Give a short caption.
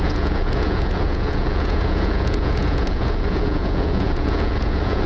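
Steady road and engine noise heard from inside a car cruising on an expressway.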